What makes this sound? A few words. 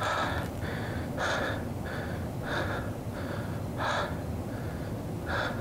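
crying man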